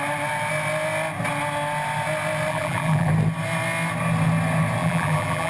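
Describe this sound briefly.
BMW M3 race car's engine heard from inside its cockpit, accelerating hard under racing load. Its pitch climbs steadily through each gear and drops back at each gear change, several times over.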